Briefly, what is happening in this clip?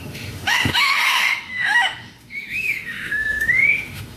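Rooster crowing repeatedly, about five crows.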